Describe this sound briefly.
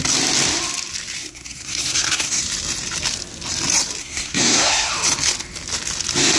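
Clear protective plastic film being peeled and pulled off a car's interior door trim, crackling and tearing in uneven rasps with a few short squeaks as it stretches and comes away.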